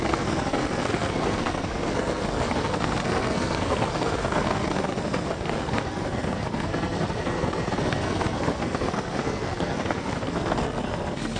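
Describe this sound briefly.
Nissan 370Z race car's V6 engine heard from inside the car at racing speed under heavy road and wind noise.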